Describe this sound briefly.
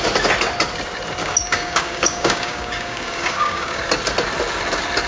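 Chamberlain RJO20 jackshaft garage door opener running a sectional garage door along its steel tracks: a faint steady motor whine under irregular clicking and clattering from the door rollers and panels.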